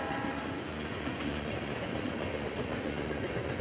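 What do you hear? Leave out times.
South Shore Line electric commuter train sounding its horn for a grade crossing in the standard pattern: long, long, short, long, the last blast held longest.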